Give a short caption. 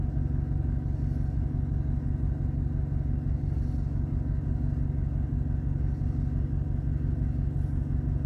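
Skoda Fabia 1.4 TSI (CAVE) engine idling steadily, a low, even hum.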